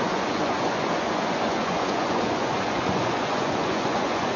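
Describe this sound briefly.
Shallow stream water flowing, a steady even rush that does not change.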